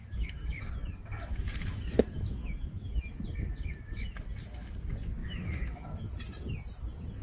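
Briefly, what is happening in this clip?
Small birds chirping repeatedly over a steady low rumble.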